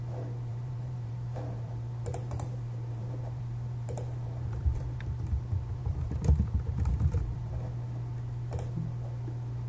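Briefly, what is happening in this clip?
Computer keyboard typing and mouse clicks.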